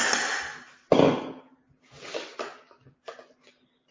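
Metal spoon knocking and scraping against a stainless-steel mixing bowl while biscuit crumb is scooped out: two loud knocks about a second apart, then softer scrapes and clinks.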